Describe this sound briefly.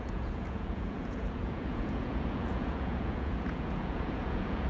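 Low, steady rumble of an approaching diesel freight train, growing slowly louder as it nears the bridge.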